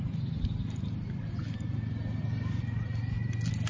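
A motor humming steadily at a low pitch, growing slightly louder.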